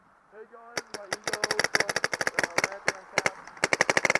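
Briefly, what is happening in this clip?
Planet Eclipse Ego 10 electropneumatic paintball marker firing in ramping uncapped mode, so the rate climbs with no limit.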